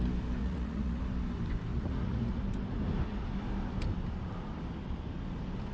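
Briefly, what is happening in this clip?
Road traffic noise heard while riding along a road: cars passing, over a steady low rumble.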